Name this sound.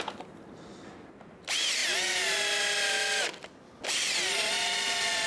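cordless drill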